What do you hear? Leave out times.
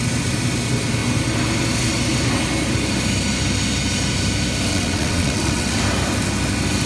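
The drive motors of a plate-flipping machine for cement mixer drums and pressure vessels running with a steady mechanical hum.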